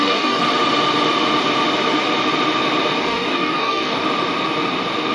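Steady hum and rumble of an underground metro platform, with a few faint steady tones running through it, easing slightly toward the end.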